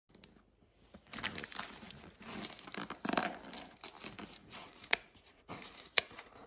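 Paper shopping bags and wrapping rustling and crinkling as they are handled and opened by hand, with a few sharp taps in the second half.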